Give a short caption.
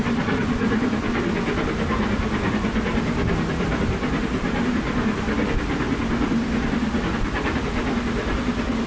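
BR Standard Class 9F steam locomotive working a passenger train, its exhaust chuffing steadily.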